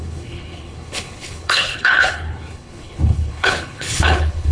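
Steel kitchen knife and steel plate clinking and knocking together as potato cutlet mixture is cut and handled, a string of sharp clinks with a few duller knocks starting a little under two seconds in.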